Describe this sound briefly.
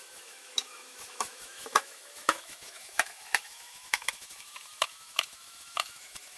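Kitchen knife slicing peeled taro on a plastic cutting board.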